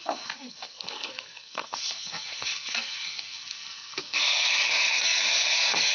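Rui fish steaks frying in hot oil in an iron kadai: sizzling with scattered clinks and scrapes of a steel spatula. About three and a half seconds in, a louder, steady sizzle starts suddenly.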